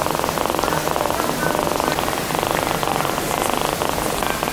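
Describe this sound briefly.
Ginger-and-white kitten purring steadily while being stroked.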